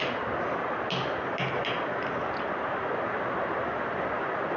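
A steel spoon clinking lightly against a steel bowl while stirring thick batter: four quick clicks in the first two seconds over a steady background hiss.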